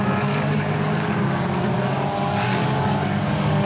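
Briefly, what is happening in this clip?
Engines of a pack of stock cars racing together, several revving at once, their pitches rising and falling over one another as they accelerate and lift off.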